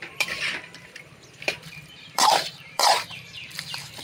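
Steel spoon clinking and scraping against an aluminium kadai while raw chicken is mixed with its spice marinade: a handful of sharp knocks spread through, the loudest two about halfway in.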